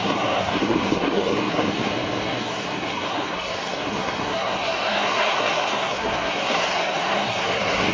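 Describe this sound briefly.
Airbus A320 jet engines running at low thrust as the airliner taxis along the runway: a steady drone.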